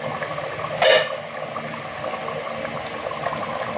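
Chana dal bubbling as it simmers in a clay handi, with one sharp clank about a second in, then a wooden spoon stirring through the thick dal.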